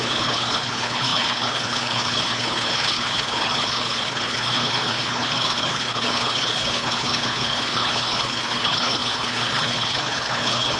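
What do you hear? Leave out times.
Film projector running: a steady mechanical whir with a constant hum and a high whine, unchanging throughout.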